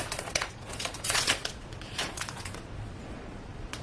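Foil wrapper of a trading-card pack crinkling in a few short spells over the first two seconds, then quieter handling.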